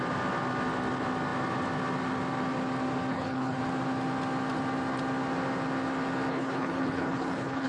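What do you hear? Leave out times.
Honda Civic Si's 2.0-litre i-VTEC four-cylinder engine under full-throttle acceleration, heard from inside the cabin. The engine note climbs steadily, with two upshifts.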